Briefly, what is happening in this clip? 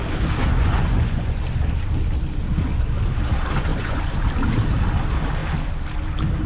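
Wind rumbling on the microphone over the steady wash of the sea around a small fishing boat at sea.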